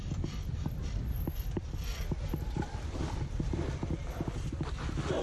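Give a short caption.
Off-road 4x4 working slowly over rocky ground: a steady low engine rumble with a rapid, irregular run of knocks and creaks from the suspension, body and rocks under the tyres.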